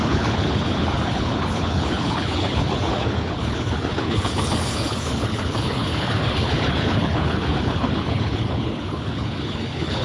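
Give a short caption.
Freight train of autorack cars rolling past close by: steady rumble with the clickety-clack of wheels over rail joints.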